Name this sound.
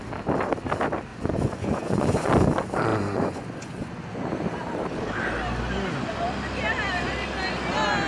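wind noise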